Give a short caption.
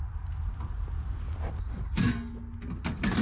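A few sharp clicks and clacks from handling a portable butane camp stove that has gone out, its canister too cold to feed the flame.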